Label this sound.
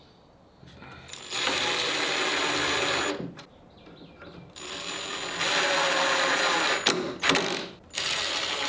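cordless drill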